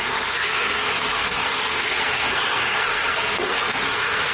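Chopped squash, zucchini and onion sizzling in a stainless steel pot with fatback, a steady hiss, as the vegetables are stirred by hand. Two light clicks come through, one near the start and one about three and a half seconds in.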